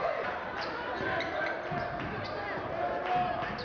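A basketball dribbled on a gym floor, repeated bounces echoing in a large hall over the chatter of crowd voices.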